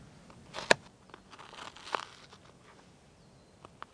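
Knife cutting through a red onion on a cutting board: a few sharp, separate crunching cuts with the blade meeting the board, the loudest about a second in and another just after two seconds.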